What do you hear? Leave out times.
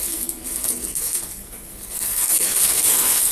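Hands handling a gift box and unfolding its tissue paper: paper rustling and crinkling in bursts.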